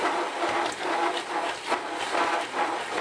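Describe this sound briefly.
Bosch ErgoMixx 600 W immersion (stick) blender whizzing milk and banana into a milkshake in its tall plastic beaker. It starts with a falling whine as the blade bites into the liquid.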